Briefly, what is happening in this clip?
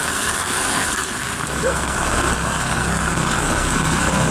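Steady rain falling, with water running in a concrete drainage channel.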